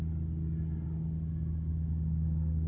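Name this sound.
RC plane motor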